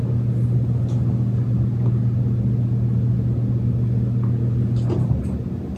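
A steady low hum with a few even tones, whose lowest tone drops away about four and a half seconds in, with a few faint ticks.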